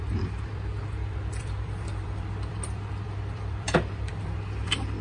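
Two sharp clicks about a second apart near the end, the first the louder, over a steady low hum: small hard parts being handled and set down on a workbench.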